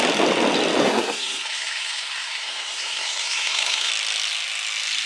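Stock altered garden tractor engine running loud, then dropping sharply to a quieter steady run about half a second in as the throttle comes off.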